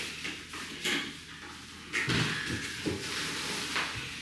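Plastic packaging bag rustling as it is pulled off and handled, with a dull thump about two seconds in as the tower fan body is handled.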